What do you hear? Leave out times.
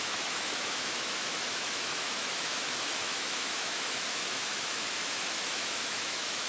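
A steady, even hiss of outdoor background noise with no distinct events.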